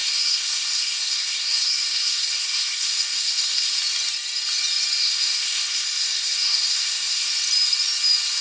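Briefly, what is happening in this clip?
Milling machine spindle whining steadily as a 90-degree double-angle cutter cuts spline grooves into a metal axle shaft held in an indexing head.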